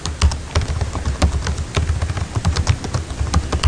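Typing on a computer keyboard: a run of irregularly spaced keystrokes as a word or two is typed out.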